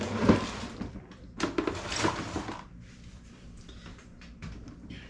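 Two bursts of rustling, scraping handling noise with a few light knocks, over a steady low hum.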